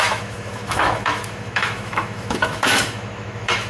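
Kitchen knife scoring a boneless ham in a disposable aluminium foil tray: a series of short, sharp clicks and scrapes at irregular intervals, about nine in all, as the blade cuts into the meat and knocks against the foil.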